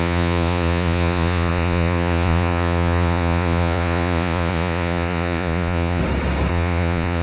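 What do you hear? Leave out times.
Busy city street traffic: a steady rumble of engines with a wash of road noise.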